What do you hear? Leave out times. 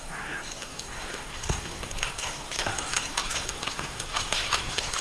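Distant logging horse at work skidding timber through forest undergrowth.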